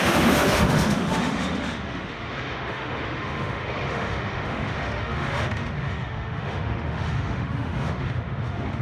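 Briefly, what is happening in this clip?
F-22 Raptor's twin turbofan jet engines passing overhead.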